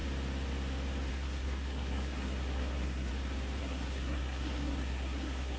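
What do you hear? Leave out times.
Steady drone of a 1966 Mooney M20E's four-cylinder Lycoming IO-360 engine and propeller, heard from inside the cabin: a low constant hum that holds the same pitch and level throughout.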